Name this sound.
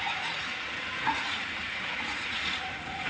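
stir-frying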